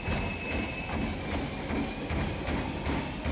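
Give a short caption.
Footfalls on a running Agaro Supreme motorised treadmill belt as the speed is stepped up from a walk to a jog: a steady beat of thuds that grows louder and quicker. Short beeps from the console sound several times as the speed buttons are pressed.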